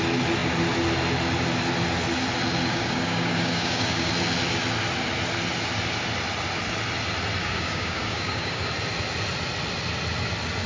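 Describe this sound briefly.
ATR 72's twin turboprop engines running at taxi power.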